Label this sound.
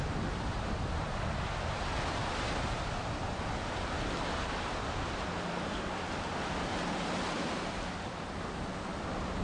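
ocean waves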